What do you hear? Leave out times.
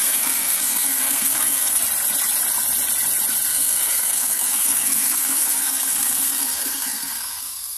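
Flushometer-valve toilet flushing.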